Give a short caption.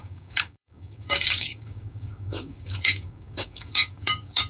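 A man eating chicken and rice by hand, close to the microphone.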